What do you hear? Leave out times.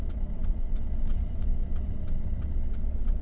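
A car's engine running at low speed, heard from inside the cabin, with a steady low rumble that swells a couple of times as the car pulls away and manoeuvres. A few sharp clicks stand out.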